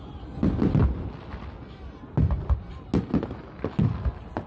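Aerial fireworks shells bursting in a rapid, irregular series of sharp booms: a cluster of three about a second in, then more spread through the rest, each trailing off in a short rumble.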